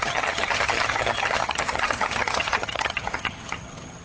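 Crowd clapping, the applause thinning out to a few last claps and dying away near the end.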